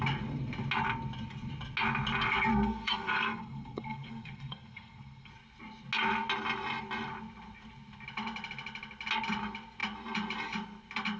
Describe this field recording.
aluminum column holding big concert cage's roof. contact microphone